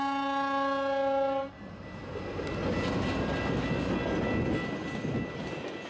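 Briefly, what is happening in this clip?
GO Transit bi-level cab car 681 leading a push-pull train over a level crossing.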